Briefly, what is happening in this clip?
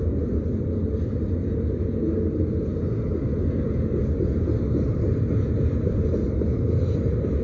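Double-stack intermodal freight train's well cars rolling past close by: a loud, steady rumble of steel wheels on rail, with faint high ticks now and then.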